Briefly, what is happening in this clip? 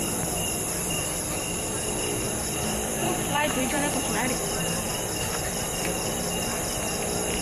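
A night-time chorus of insects, crickets among them, trilling steadily at several high pitches.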